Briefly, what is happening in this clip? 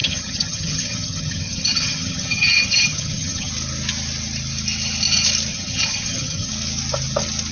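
Spoon stirring and scraping through thick pumpkin halwa in an aluminium kadai as chopped nuts and raisins are mixed in: scattered scrapes and clinks against the pan.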